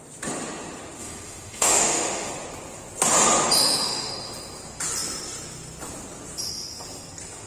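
Badminton rally: rackets smacking a shuttlecock five times, each hit sharp and echoing through the hall, the middle two loudest. A couple of short high squeaks come between the hits.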